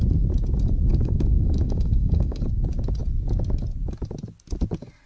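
ASMR trigger sounds: rapid, dense tapping close to the microphone, heavy in the bass, thinning out to a few scattered taps about four seconds in.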